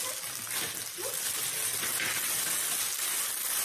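Thin plastic bags crinkling and rustling as they are handled and torn open, with a louder crackle about two seconds in and another near the end.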